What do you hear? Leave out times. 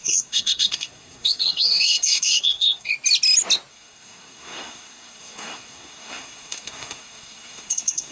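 Lesser shortwing singing: scattered short, high whistled notes and chirps.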